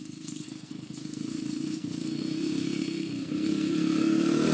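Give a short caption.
Yamaha TT-R125 dirt bike's single-cylinder four-stroke engine, through a custom exhaust, revving up and down through the gears as the bike rides off across the field.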